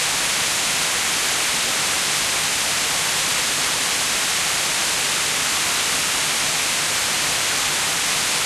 Forest WildRiver Atmo
Normally this is a small creek in the forest - but this time after 4 Days of constant rain, the creek became a river - and ran wildly through the forest. This pack contains different recordings from further away and close up of the flowing creek. So could be useful for a nice soundmontage of getting closer to a waterstream or hearing iht from a distance.....